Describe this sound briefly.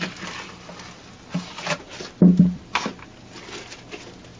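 Foamy pink slime being poked, pulled and stretched by hand, giving irregular sticky crackles, squelches and small pops.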